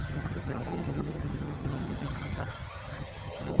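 Wind noise on the microphone as a bike rolls fast over an asphalt pump track, with the hum of the tyres on the surface underneath. The rumble eases briefly about three seconds in.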